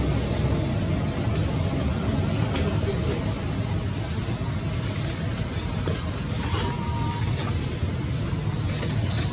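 A bird's short, high chirps repeating about every second or so over a steady low rumble of outdoor background noise, with a brief click near the end.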